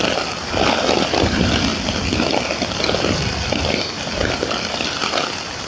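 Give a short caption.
Rain falling on a tent's fabric: a dense, uneven patter of drops, with some close rustling of fur and fabric.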